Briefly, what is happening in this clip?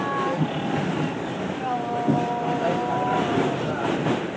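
Steady rumble of a subway train car heard from inside while it runs, with two drawn-out high steady tones over it.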